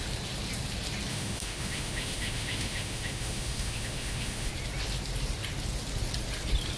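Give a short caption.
Victorinox Swiss Champ multi-tool being handled, its blades and tools clicking as they snap into place.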